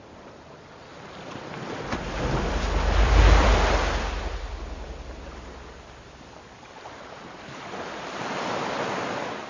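Ocean surf: a wave surges in and breaks with a deep rumble, loudest about three and a half seconds in, then washes back, and a second, smaller wave swells near the end.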